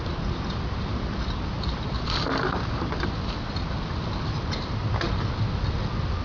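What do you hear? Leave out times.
A Netherland dwarf rabbit grazing in long grass: scattered small clicks and rustles of nibbling and moving stems.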